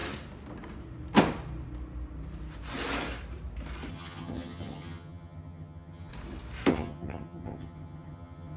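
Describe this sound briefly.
Hard plastic Ryobi toolbox being handled: about five sharp plastic knocks and clunks as its parts are moved and set down, with sliding and scraping between them.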